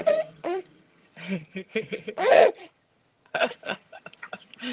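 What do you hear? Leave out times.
Baby laughing in several separate bouts of giggles.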